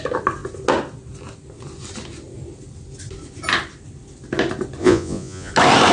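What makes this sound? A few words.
food chopper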